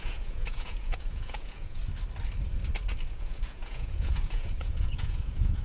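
Wind rumbling on the microphone, with irregular clicks and rattles from a single-speed roadster bicycle ridden on its rear wheel in a wheelie over paver blocks, and a sharp click just before the end.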